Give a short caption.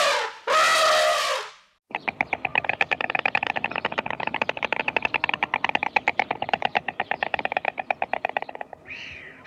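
An animal calling: two short calls.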